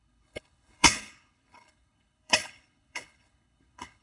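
Axe blows splitting a log: two sharp strikes about a second and a half apart, each followed by a lighter knock.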